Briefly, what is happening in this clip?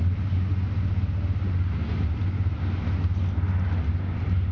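Steady low rumble and running noise inside a passenger train car.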